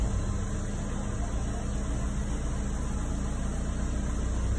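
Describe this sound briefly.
A motor running steadily nearby: a constant low hum with a steady drone underneath.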